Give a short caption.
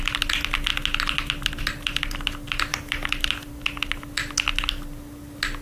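Roze65 mechanical keyboard with stock Bsun/Yok X switches in an aluminium plate, plate and case foam fitted, being typed on quickly: a dense run of key clacks in bursts, broken by brief pauses.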